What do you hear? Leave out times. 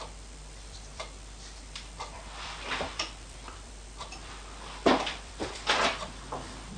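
Scattered light metal clicks and taps as a dial test indicator is set against a bearing block clamped in a lathe fixture.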